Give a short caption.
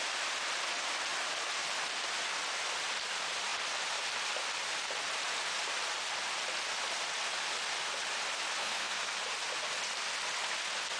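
Hailstorm: a steady, dense hiss of hail coming down, unchanging throughout.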